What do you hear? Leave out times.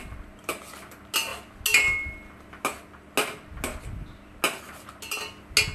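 Metal spoon clinking and scraping against the sides of a steel pot while stirring macaroni and Maggi noodles in water.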